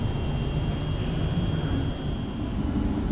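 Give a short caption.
Steady mechanical hum and rumble inside a standing passenger train carriage.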